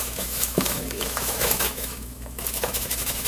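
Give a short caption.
Bag of masa flour crinkling and rustling as a hand digs into it and scoops flour out with a measuring cup.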